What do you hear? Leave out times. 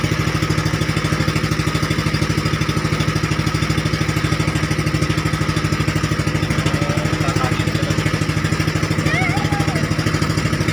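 Outrigger bangka's engine running steadily while the boat is under way, a fast, even chugging that holds the same level throughout.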